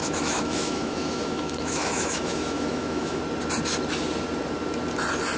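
Pencil writing on lined notebook paper: faint scratching strokes in four short spells, with a faint steady tone underneath.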